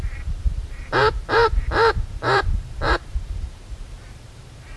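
A series of five loud, close hen-mallard-style quacks, a little over two a second, with a few fainter quacks before and after them.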